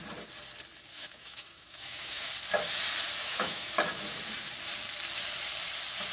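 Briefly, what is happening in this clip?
Shredded hash browns and bacon frying in pans on a gas stove.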